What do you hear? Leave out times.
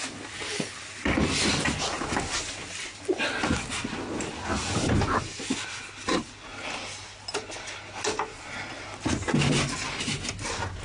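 Intermittent handling noises as a hand works a ribbed (6-rib poly-V) accessory belt onto the engine's lower pulleys: scattered clicks, knocks and rubbing, with a few sharper knocks spread through.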